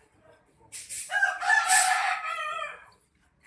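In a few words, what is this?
rooster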